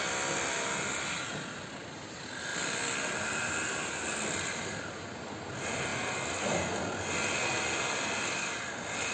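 Steady machine-like noise of construction-site equipment running, swelling and easing a few times.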